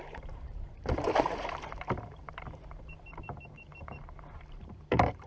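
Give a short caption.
Kayak on the water.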